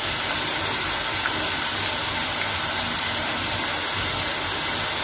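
Breadcrumb-coated rice balls deep-frying in corn oil over a low flame: a steady, faint sizzle with a few small pops.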